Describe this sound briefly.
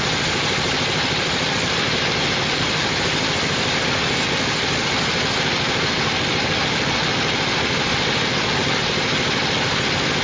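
A 42-inch band sawmill running steadily while its blade cuts lengthwise through a teak beam: an even, unbroken machine noise with the hiss of the cut.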